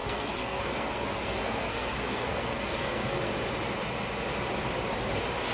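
Sewer vacuum truck running its vacuum, a steady rushing drone over a low engine hum, mixed with the hiss of a 600 PSI hand spray gun jetting water onto a catch basin grate. The spray hiss grows stronger about four and a half seconds in.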